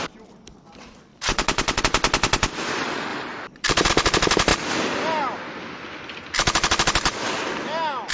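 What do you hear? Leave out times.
M240 and M249 belt-fed machine guns firing fully automatic in short bursts.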